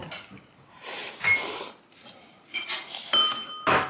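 Metal cutlery clinking against ceramic bowls during a noodle meal, with a few ringing clinks in the second half.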